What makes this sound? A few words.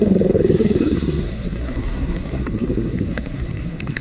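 scooter engine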